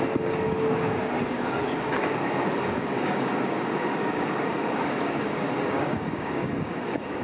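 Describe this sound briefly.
Kelana Jaya Line light-rail train at a station platform, with the steady rumble and hum of the train.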